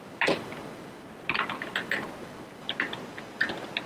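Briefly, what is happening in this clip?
Typing on a computer keyboard.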